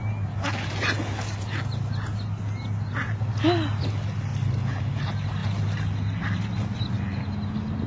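Muscovy ducks scuffling at the water's edge: a run of sharp scuffling strokes, with a short duck call about three and a half seconds in. A steady low hum lies underneath.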